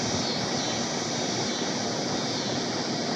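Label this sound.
insects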